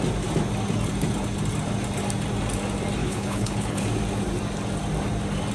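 Steady low hum of bakery machinery, with an even noisy background and no change in level.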